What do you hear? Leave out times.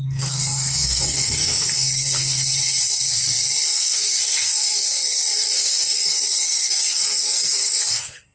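Washing up at a stainless-steel sink.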